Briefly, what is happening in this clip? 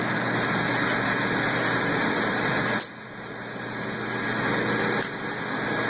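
CNC router running with a steady whirring hum.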